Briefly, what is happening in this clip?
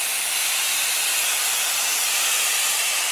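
Electric angle grinder running against a manual transmission's steel input shaft, cleaning it up.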